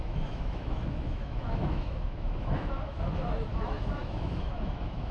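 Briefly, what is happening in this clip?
Train running at speed, heard from inside the carriage: a loud, steady rumble of wheels on the rails.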